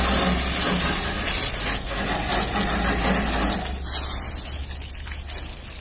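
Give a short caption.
Water spraying from a hose onto an iced-up air conditioner unit to defrost it.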